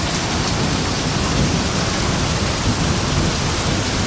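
Steady rain falling, with a low rumble of thunder.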